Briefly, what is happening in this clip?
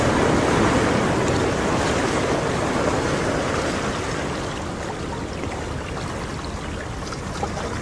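Ocean surf.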